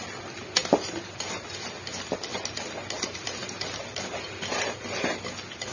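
Spoon stirring thick cake batter in a glass bowl: faint scraping with a few soft clicks of the spoon against the glass, the sharpest about half a second in.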